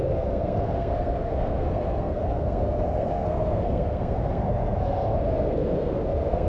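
Steady, loud rushing noise of a downhill ski run: wind on the microphone and skis sliding over snow, with a low rumble underneath.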